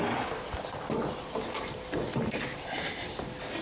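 A few faint knocks and clicks as boots step onto and climb the rungs of an aluminium ladder hooked on a trailer's side wall. The clearest knocks come about a second in and again midway.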